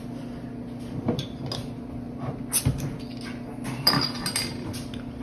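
Crown cap being pried off a bottle of strong stout: a few small metallic clicks and clinks, then a brief hiss about four seconds in as the cap comes off.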